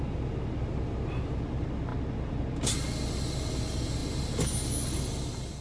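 Semi-truck diesel engine idling with a steady low rumble, heard inside the cab. About three seconds in, a sudden hiss of compressed air from the truck's air brake system starts and keeps going, with a click partway through, typical of the brakes being released before pulling out.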